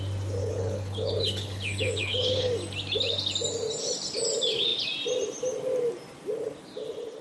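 Doves cooing in a regular run of short low notes while small birds chirp and trill above them, the whole fading out toward the end.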